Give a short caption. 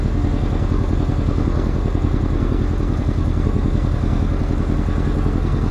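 A small boat's engine running steadily at an even speed, heard from on board while the boat travels along the river.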